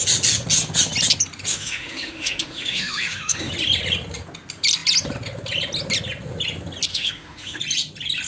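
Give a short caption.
Budgerigars chattering: a dense, continuous run of quick high chirps and warbles.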